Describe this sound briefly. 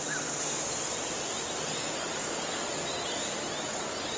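Steady high-pitched drone of an insect chorus with outdoor background noise.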